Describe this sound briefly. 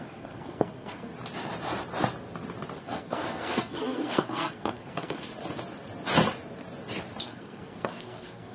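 Cardboard shipping box being opened by hand: irregular rustles, scrapes and taps of cardboard flaps and packaging.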